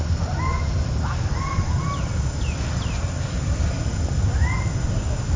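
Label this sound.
baby monkey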